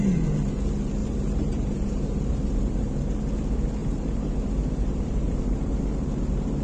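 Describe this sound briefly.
Car driving on a wet road in the rain, heard from inside the cabin: a steady engine drone with road and tyre noise.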